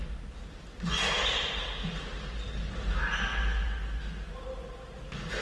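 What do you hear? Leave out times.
Lull between squash rallies: footsteps and shoe scuffs on the court's hardwood floor, with a few short rushes of breath from the players.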